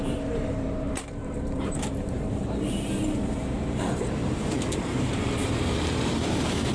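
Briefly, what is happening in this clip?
Cabin noise of a Hino RK coach on the move: a steady engine drone and tyre noise on wet road.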